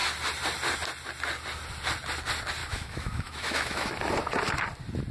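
Epsom salt crystals poured from a cardboard carton into a plastic bucket of granular fertilizer: a continuous grainy hiss of falling grains with many irregular little ticks.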